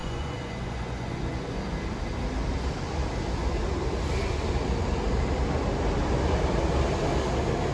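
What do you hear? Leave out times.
New York City subway train moving along the station tracks.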